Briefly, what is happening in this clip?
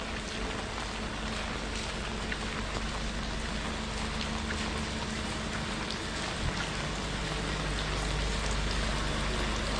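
Steady rain falling.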